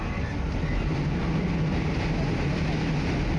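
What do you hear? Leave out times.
Inside a passenger car of an electric train running on the JR Sanyo Line: steady rumble of the wheels on the rails, with clatter over the rail joints.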